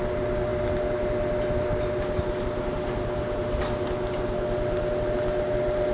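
Steady mechanical hum holding two constant tones over a broad noise bed, with a few faint ticks.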